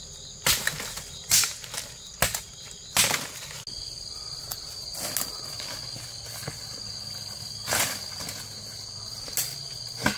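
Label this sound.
wood chopping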